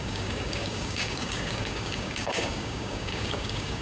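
Light clicks and rattling of a Vivitar aluminium tripod's legs and plastic leg locks being handled, with one sharp snap about two and a half seconds in.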